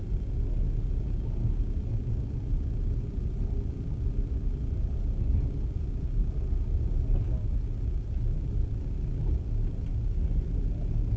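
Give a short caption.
Steady low rumble of a moving passenger train, heard from inside the carriage.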